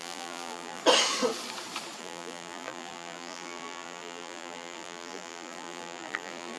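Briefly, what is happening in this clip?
Outdoor background hiss with a faint steady high whine.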